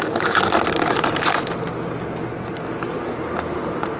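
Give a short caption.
A foil trading-card pack wrapper being torn open and crinkled by hand.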